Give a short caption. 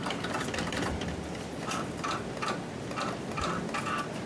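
Claw machine running as the claw travels and drops into the plush.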